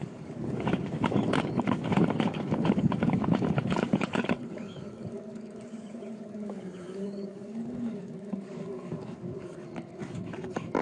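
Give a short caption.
A mountain bike being ridden with a phone on a handlebar mount: the bike and mount rattle and knock over rough ground.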